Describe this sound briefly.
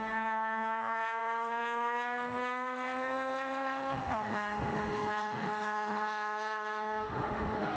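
Several racing saloon cars' engines at high revs, their notes overlapping and rising in pitch as they accelerate through the bends, dropping back at each gear change.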